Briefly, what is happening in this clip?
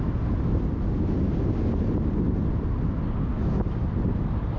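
Steady low road and wind rumble from a moving vehicle.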